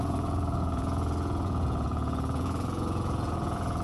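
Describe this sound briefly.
Twin engines of a fiberglass outrigger boat running steadily at speed, loud.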